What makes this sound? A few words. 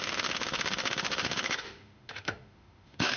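impact wrench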